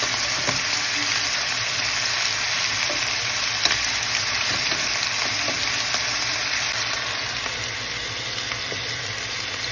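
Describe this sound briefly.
Ghee in a pot crackles faintly.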